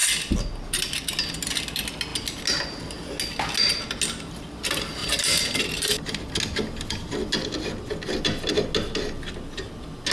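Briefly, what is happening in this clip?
Metal worm-gear hose clamps and a steel mounting bracket being handled and fitted together: irregular light metallic clicks and clinks.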